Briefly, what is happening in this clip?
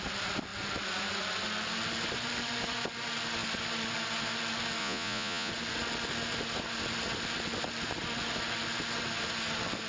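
Multicopter drone's motors and propellers running steadily, a constant hum heard from the drone's own camera.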